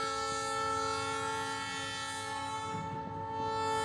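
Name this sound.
train horn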